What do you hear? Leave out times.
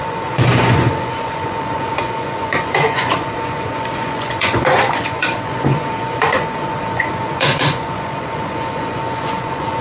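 Metal ladle knocking and scraping against an aluminium cooking pot as chicken pieces are stirred: a string of sharp, irregular clanks.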